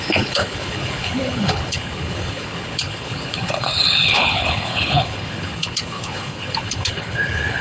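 Scattered sharp metallic clicks and taps of hand tools and bolts being worked while refitting a starter motor under a vehicle, about a dozen at uneven intervals, some in quick pairs, with a brief scraping sound near the middle.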